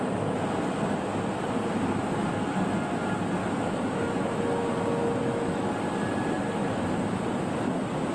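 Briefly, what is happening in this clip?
Rushing, churning water in a wild-water river slide channel, heard by a rider floating down it. It is a loud, steady rush that does not let up.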